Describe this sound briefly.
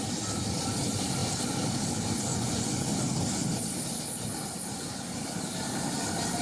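Bell Boeing V-22 Osprey's twin turboshaft engines and proprotors running steadily on the ground during engine warm-up, a loud constant rush of turbine and rotor noise.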